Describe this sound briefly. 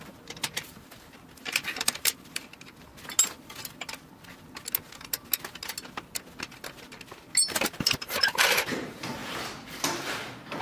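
Workshop clatter.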